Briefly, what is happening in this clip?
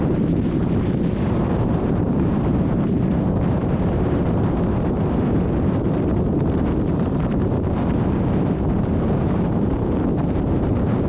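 Heavy wind rush on the microphone over the steady drone of a Suzuki GSX1300R Hayabusa's inline-four engine cruising on a motorway.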